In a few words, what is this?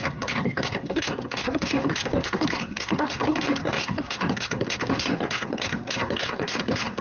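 ratchet wrench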